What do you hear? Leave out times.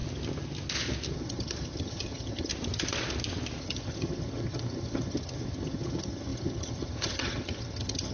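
Fire crackling: irregular sharp pops and snaps, a few of them much louder, over a steady low rumble of the flames.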